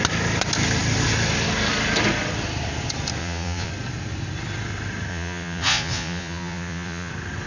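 Metal clicks and clanks from pliers working the spring clips on a tractor's air-cleaner housing, with one loud metallic clank about five and a half seconds in, over a steady background hum.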